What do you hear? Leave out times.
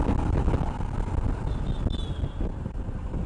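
Motorcycle engine on its stock silencer running steadily under way.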